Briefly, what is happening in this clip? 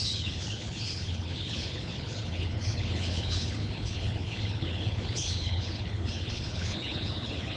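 Caged Java sparrows and other small shop birds chirping: many short, high calls overlapping, over a steady low hum.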